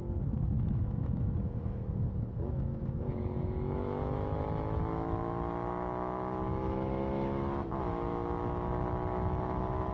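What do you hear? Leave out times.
Can-Am Spyder RS-S SE5's Rotax V-twin through a Hindle exhaust under hard riding: the note rises as it pulls through the gears.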